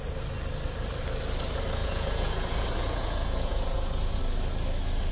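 A van's engine running as it drives up close and comes to a stop, idling. The low, steady engine hum grows a little louder toward the middle.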